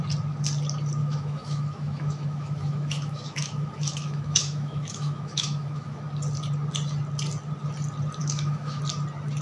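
Fingers mixing and squeezing cooked rice on a metal plate, making irregular soft wet squishing clicks, over a steady low hum.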